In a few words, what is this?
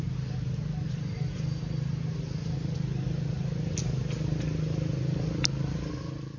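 vehicle engine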